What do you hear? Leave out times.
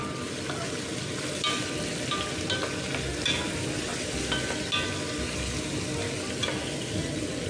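Sliced red onions frying in hot oil in a pot, a steady sizzle, cooking toward translucent.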